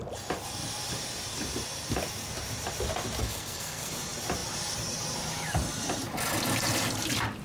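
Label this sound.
water tap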